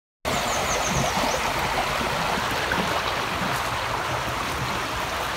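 Steady rushing of running water from a stream, starting abruptly about half a second in. A bird gives a quick run of about six short, high, falling chirps about a second in.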